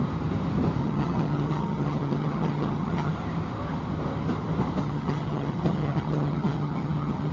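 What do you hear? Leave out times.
Loaded tank wagons of a freight train rolling past as it pulls away from a stop: a steady rumble of wheels on rail with repeated clicks over the rail joints.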